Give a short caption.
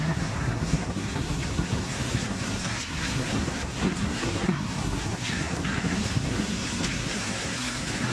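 Working noise of a 31.5 kJ CNC forging hammer line forging hot steel into hand tool blanks: a loud, steady hiss and rush, with a few scattered sharp knocks.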